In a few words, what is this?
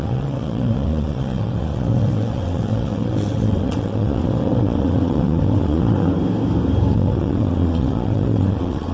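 vehicle engine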